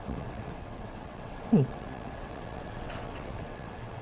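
Steady background room noise of a lecture space, with one short falling "hmm" from a man a little under two seconds in.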